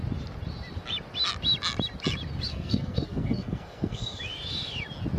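Blue-footed boobies calling: a run of short high notes, then two long arched whistles that rise and fall, the whistle of the male booby, over a low rumble.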